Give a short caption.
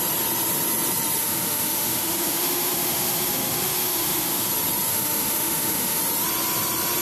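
IH3 Pro FPV quadcopter's brushless motors and propellers whining, recorded by the onboard camera's microphone.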